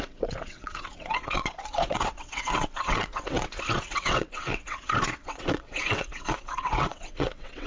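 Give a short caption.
Thin ice cubes being bitten and chewed close to the microphone: rapid, dense crunching and crackling.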